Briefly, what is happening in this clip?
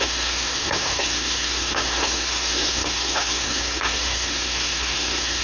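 Knife dicing raw chicken breast on a cutting board: about a dozen irregular sharp knocks of the blade on the board.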